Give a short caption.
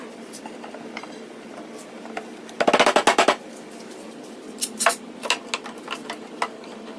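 Wooden workpieces and tools handled on a workbench during a dry-fit assembly.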